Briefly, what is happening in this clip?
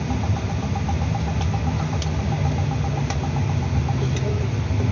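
Steady cabin noise inside a Bombardier CRJ900 on the ground.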